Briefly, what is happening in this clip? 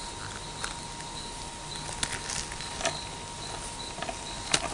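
Fingers squeezing and crushing clumps of dyed cornstarch, giving soft, irregular crunches and crackles.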